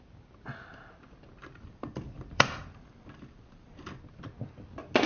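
Metal clicks and knocks from handling a Kaba Simplex 1000 mechanical lock's knob and latch hardware, with a brief scrape just before half a second in and two sharp, louder clicks near the middle and near the end.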